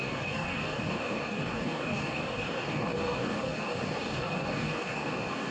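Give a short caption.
Metal lathe running, its boring tool cutting the inner bore of a pillow block housing: a steady machine noise with a constant high whine.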